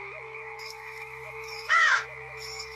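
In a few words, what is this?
crow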